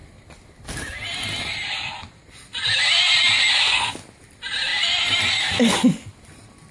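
Wrapping paper rustling and tearing in three bursts of about a second each as a Shih Tzu puppy rips into a present, then two short, loud pitched sounds close together near the end.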